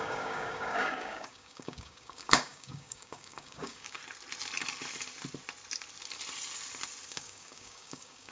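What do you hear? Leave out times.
Electric citrus juicer's motor running steadily while an orange half is pressed onto its cone.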